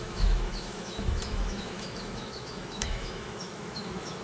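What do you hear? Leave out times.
Honey bees buzzing steadily around an open hive during a frame inspection.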